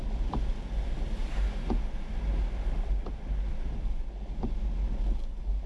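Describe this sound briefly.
Car driving through heavy rain, heard from inside the cabin: a steady low rumble of road and wind noise, with raindrops ticking irregularly on the windshield.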